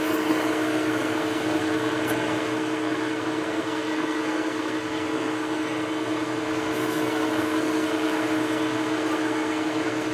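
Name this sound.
lathe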